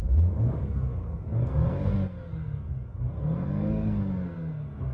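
Car engine revved hard twice while parked, the pitch climbing and falling back each time, the second rev reaching around 6,000 rpm.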